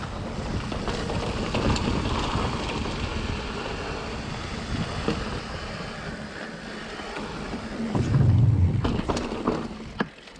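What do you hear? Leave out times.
Ibis Ripmo AF mountain bike rolling fast down a dirt trail: a steady rush of tyre and riding noise with rattle from the bike over bumps.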